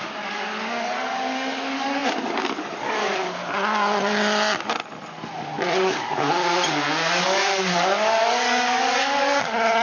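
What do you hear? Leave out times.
Ford Puma Rally1 rally car's 1.6-litre turbocharged four-cylinder engine driven hard through a run of corners. The pitch climbs through the gears and drops off on braking, over and over, with brief cuts in the sound between.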